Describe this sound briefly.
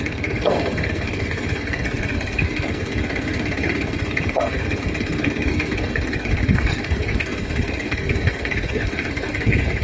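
A log being rolled over on the steel bed of a Wood-Mizer LT15 GO sawmill with a cant hook: scattered knocks and bumps.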